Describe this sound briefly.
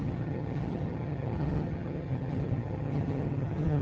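Steady low mechanical rumble, even in level, like a large engine or machine running.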